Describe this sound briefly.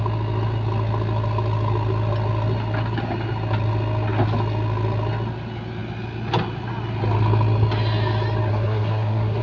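Diesel engines of a JCB 3DX backhoe loader and a tractor running steadily while the backhoe loads soil into the tractor's trailer.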